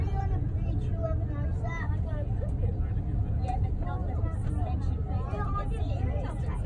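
Indistinct voices talking throughout, over the steady low rumble of an electric metro train running along its track, heard from inside the front of the train.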